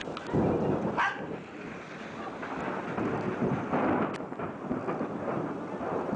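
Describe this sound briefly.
Storm noise.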